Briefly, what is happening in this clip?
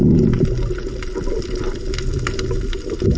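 Water sounds picked up by a freediver's camera: muffled gurgling and sloshing with a low steady hum and many scattered clicks and knocks.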